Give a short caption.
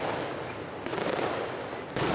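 Aerial fireworks display: a rapid, dense series of shell bursts and bangs.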